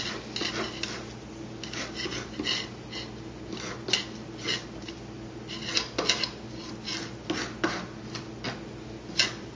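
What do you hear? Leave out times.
Kitchen knife chopping cilantro on a plastic cutting board.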